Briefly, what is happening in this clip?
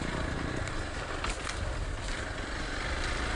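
Hero Xpulse 4V motorcycle's single-cylinder engine running as the bike is ridden off-road, its note swelling and easing with the throttle.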